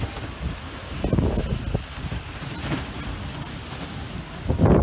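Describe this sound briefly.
Heavy rain and strong storm wind, a dense steady hiss with gusts buffeting the microphone.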